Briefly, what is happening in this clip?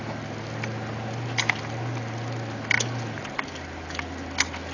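Cab interior of a diesel Suburban crawling along a dirt trail.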